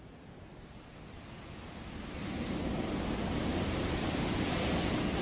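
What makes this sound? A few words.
noise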